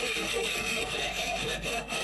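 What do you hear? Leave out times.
Handheld diamond sharpening stone rubbed in a circular motion along a steel axe edge.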